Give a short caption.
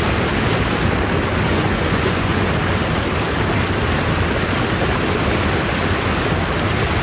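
Large waterfall rushing over rocks: a steady, dense roar of falling whitewater that holds unchanged throughout.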